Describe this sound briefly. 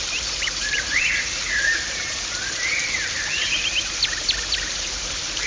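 Steady rushing and splashing of water in a garden pond.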